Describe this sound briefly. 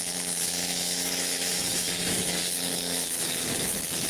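Garden pulling tractor's engine running flat out under load as it drags a weight-transfer sled.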